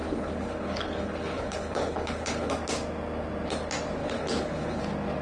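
A small wooden automaton being worked by hand: about a dozen sharp, light clicks and clacks between about two and four and a half seconds in, as the spring-loaded pin is pushed in and out and the loose wooden fish segments knock on the box. A steady low hum sits underneath.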